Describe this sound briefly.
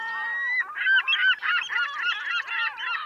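A flock of birds calling, with many honking calls overlapping.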